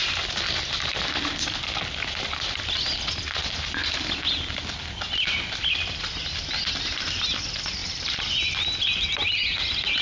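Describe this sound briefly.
Horses' hooves clopping irregularly at a walk on a gravel and dirt track, growing fainter, with birds chirping and singing throughout.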